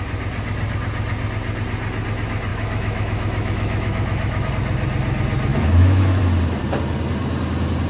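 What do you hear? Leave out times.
Lexus LX470's 4.7L 2UZ-FE V8 idling steadily as the SUV creeps into the garage.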